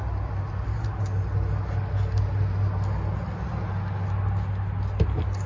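Aerosol cleaner spraying onto a chainsaw's clutch area to flush out grime: a steady spray hiss that stops a little before the end, with one sharp click shortly before it stops.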